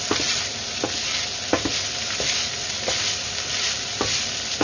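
Ground pork and diced peppers sizzling in a nonstick frying pan while a wooden spatula stirs them, knocking and scraping against the pan about once every two-thirds of a second over a steady hiss of frying.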